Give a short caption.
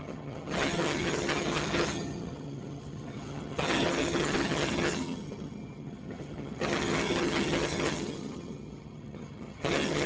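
Freight train cars rolling past close by, their steel wheels clattering over the rails.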